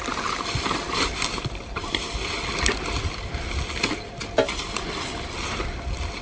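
Dry straw and cane stalks rustling and crackling as they are stirred with a stick and trodden on, with scattered light knocks and clicks.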